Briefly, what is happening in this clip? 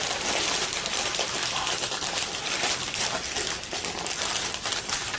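Clear plastic bags of diamond-painting drills crinkling and crackling as they are handled.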